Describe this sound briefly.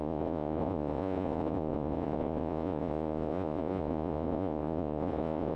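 Bixler 3 RC plane's Turnigy 3542 brushless motor and 10x7 propeller droning steadily in flight, a constant tone over heavy wind rush on the onboard camera.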